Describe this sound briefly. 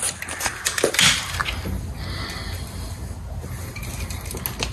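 Heavy power cables with plastic Anderson connectors being handled against a plastic tool-case battery box: rustling and small knocks.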